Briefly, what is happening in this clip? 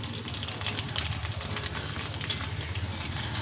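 Garlic cloves and rice frying in hot sesame oil in an iron kadai, a dense steady crackling sizzle, while a metal spoon stirs them.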